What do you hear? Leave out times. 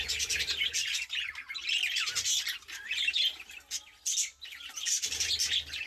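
Budgerigars chattering and warbling without a break, a dense run of quick high-pitched chirps and calls, with occasional low rumbles underneath.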